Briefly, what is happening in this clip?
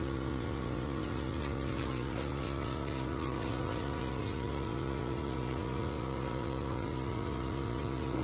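Spray gun hissing as chrome is sprayed on, over a steady electrical hum.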